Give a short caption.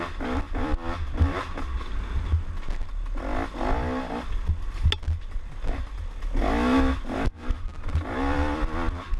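Off-road racing vehicle's engine heard close from a camera mounted on it, revving up and dropping back over and over as the throttle is worked along a bumpy dirt trail, with heavy wind and bump rumble.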